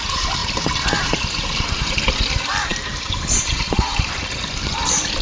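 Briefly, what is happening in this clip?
Dark basil and bael leaf extract poured from a steel bucket into a blue plastic drum: a steady splashing stream of liquid falling onto liquid.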